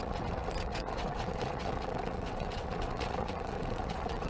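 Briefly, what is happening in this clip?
Comco Ikarus C22 ultralight's engine running at low power as the aircraft taxis on grass, heard from inside the cockpit.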